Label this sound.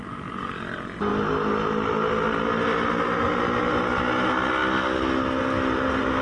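motorcycle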